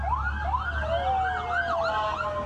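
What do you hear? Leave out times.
Several fire truck sirens sounding together.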